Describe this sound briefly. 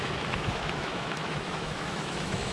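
Many bicycle tyres rolling over a gravel road, a steady crackling hiss of crunching gravel as a large group of riders passes, with a few low rumbles of wind on the microphone.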